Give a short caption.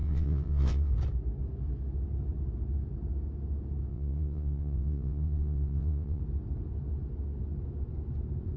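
Car engine and tyre rumble heard from inside the cabin, a steady low drone with a faint engine hum while driving slowly on a rough road.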